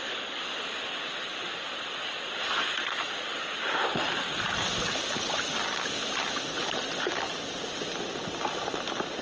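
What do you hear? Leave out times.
A hooked crucian carp splashing at the water's surface as it is played in on a float rod.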